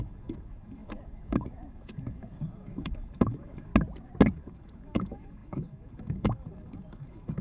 Lusowo, Polska - water against the platform
water splashing in the depressions of a plastic platform, conversations of people spending time at the lake, duck calls. (roland r-07)
województwo wielkopolskie, Polska, 29 August 2020